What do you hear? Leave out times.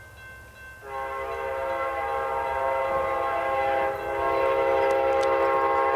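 Amtrak GE P40DC locomotive's air horn blowing an extended run of long blasts.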